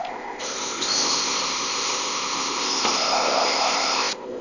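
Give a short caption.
Cordless drill running in two steady bursts.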